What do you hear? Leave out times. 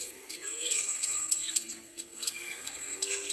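Cormorant chicks calling at the nest: scattered squeaks and clicks over a high steady buzz.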